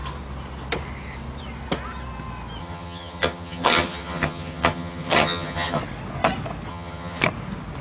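Cleaver chopping raw pork on a wooden chopping block: about ten sharp, irregularly spaced whacks, the loudest two in the middle.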